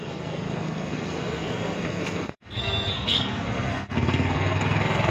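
Road traffic noise with steady engine hum from passing vehicles. It drops out briefly about two and a half seconds in, where the footage is cut.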